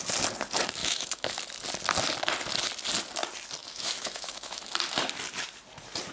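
Plastic shrink wrap crinkling and tearing as it is stripped off a hobby box of hockey trading cards: a dense run of irregular crackles that eases briefly near the end.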